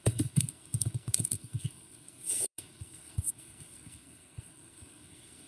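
Typing on a computer keyboard: a quick run of keystrokes for about three seconds, then a few scattered key clicks. The sound cuts out for an instant about two and a half seconds in.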